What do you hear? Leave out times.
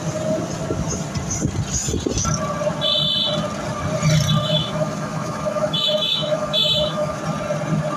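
Engine and road noise heard from inside a moving vehicle: a low rumble with a steady whine.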